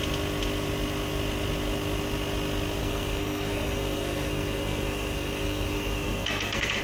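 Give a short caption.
Steady mechanical hum of aquarium equipment running.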